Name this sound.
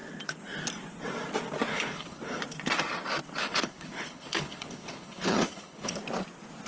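ice axe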